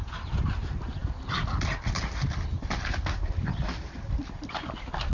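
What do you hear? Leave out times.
A large black-and-tan dog making irregular low sounds while playing, with a few short, sharp sounds along the way.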